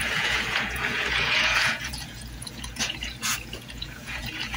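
Copper sulfate electrolyte poured in a thin stream into a plastic tub onto a bed of iron filings, splashing steadily for about two seconds, then thinning to a trickle with scattered drips.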